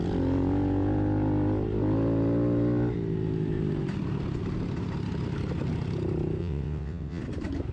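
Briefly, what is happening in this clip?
Honda CRF110 pit bike's single-cylinder four-stroke engine running at steady revs under throttle.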